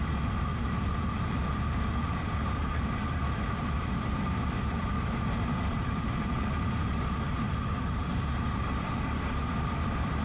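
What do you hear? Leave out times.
Cessna 152's four-cylinder air-cooled Lycoming engine and propeller droning steadily in cruise flight, a loud, even note with constant tones.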